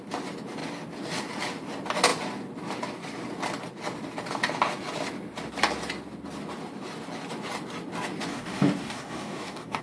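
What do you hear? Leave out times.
Stiff paper lamp pieces being handled and slotted together, rustling with irregular small crackles and clicks.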